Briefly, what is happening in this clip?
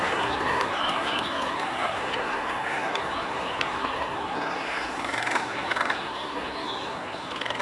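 Waterfowl calling: scattered short, high calls and soft quacking sounds over a steady background hiss, with a few sharp clicks.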